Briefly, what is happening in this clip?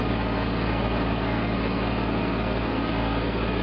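Ford compact tractor's engine running steadily at a low, even speed, heard from the operator's seat.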